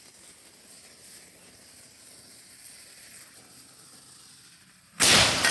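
An explosive charge inside a porcelain toilet goes off about five seconds in: one sudden, very loud blast that shatters the toilet, then dies away over about a second.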